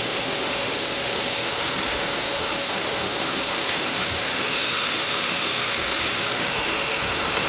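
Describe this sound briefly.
Vacuum cleaner running with a steady high whine and suction hiss as its crevice tool sucks dust and debris off a plastic vacuum base plate.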